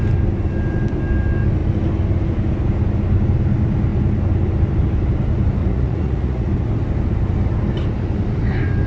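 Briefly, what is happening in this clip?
Low, steady rumble of the engines of the large passenger ferry MV St. Pope John Paul II as it pulls away from the pier.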